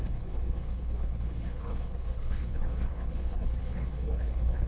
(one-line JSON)
{"title": "Sanyi Township, Taiwan - Local Train", "date": "2013-10-08 10:30:00", "description": "from Tongluo Station to Tai'an Station, Binaural recordings, Zoom H4n+ Soundman OKM II", "latitude": "24.39", "longitude": "120.77", "altitude": "374", "timezone": "Asia/Taipei"}